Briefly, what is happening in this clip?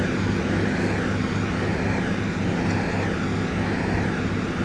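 Heavy road-building machine's diesel engine running steadily under work.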